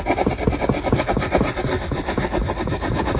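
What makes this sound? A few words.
pencil on paper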